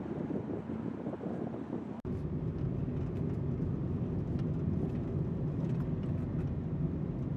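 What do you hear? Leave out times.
Steady road and engine noise inside the cab of a Nissan NV200 van driving along a paved road.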